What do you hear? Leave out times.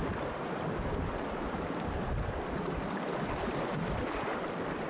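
Swift river water rushing and splashing around a kayak, with wind buffeting the microphone.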